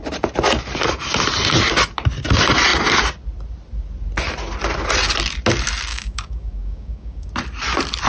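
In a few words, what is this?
paper bag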